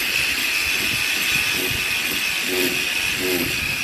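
Stick (arc) welding on a steel channel frame: the arc gives a steady, crackling hiss.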